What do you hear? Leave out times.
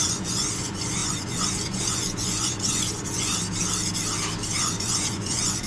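Kitchen knife blade stroked back and forth across a whetstone.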